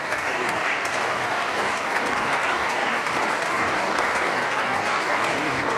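Applause from many people in a parliamentary chamber: dense clapping that builds within the first half-second, then holds steady.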